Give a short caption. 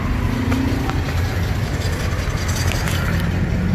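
Steady low rumble of motor vehicles.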